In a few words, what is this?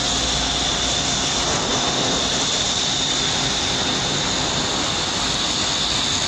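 roasting machine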